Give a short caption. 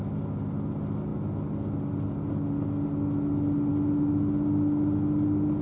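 Class 180 diesel multiple unit's underfloor Cummins QSK19 diesel engine working under power as the train accelerates away from a station, heard inside the coach.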